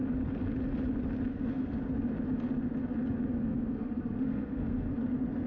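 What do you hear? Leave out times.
Wind rushing over the microphone of a moving electric unicycle, a steady noise with a constant low hum underneath.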